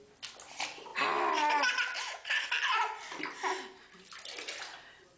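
Laughter over water splashing in a bathtub, loudest in the first half, then a few shorter laughs.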